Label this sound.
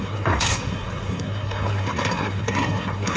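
frying pan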